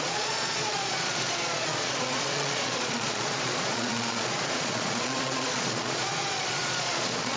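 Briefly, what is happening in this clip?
Handheld rotary power tool grinding at a cast iron stove door: a steady harsh hiss.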